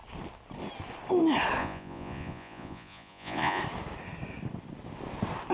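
A woman's wordless sounds of effort while she struggles in deep snow after a fall: a short falling 'oh' about one and a half seconds in and a breathier one about three and a half seconds in, between faint rustling of snow and clothing as she works snow out from under her clothes.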